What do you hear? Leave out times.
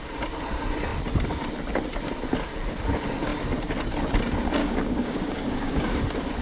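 Mountain bike rolling down a dirt singletrack, heard from a camera on the bike or rider: continuous tyre-on-dirt rumble and rattling of the bike over roots and bumps, with frequent sharp knocks.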